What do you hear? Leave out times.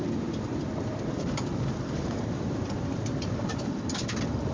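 Vehicle driving slowly up a rough dirt-and-gravel track, heard from inside the cab: a steady low rumble of engine and tyres, with scattered clicks and knocks from stones and rattles.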